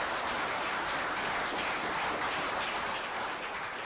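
Audience applauding steadily, a dense sound of many hands clapping that begins to die down near the end.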